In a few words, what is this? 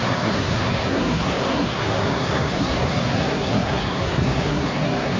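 waterfall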